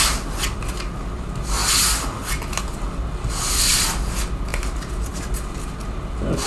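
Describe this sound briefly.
Trading cards being slid across the table and picked up.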